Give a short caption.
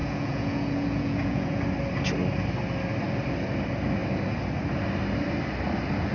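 Kobelco hydraulic excavator's diesel engine running steadily, its tone rising and easing as it works.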